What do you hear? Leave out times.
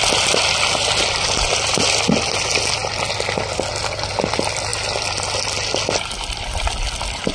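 Marinated river vaalai (ribbon) fish pieces deep-frying in hot oil in a clay pan.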